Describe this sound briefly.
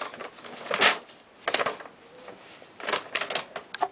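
Paper instruction sheet of a plastic model kit being unfolded and handled: scattered rustles and small clicks.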